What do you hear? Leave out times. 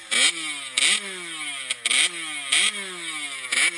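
Suzuki RM65 65cc two-stroke single-cylinder dirt bike engine running and revved in short blips.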